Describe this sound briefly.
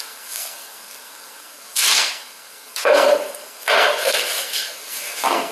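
Metal spoon scraping and knocking wet blended paste out of a plastic bowl.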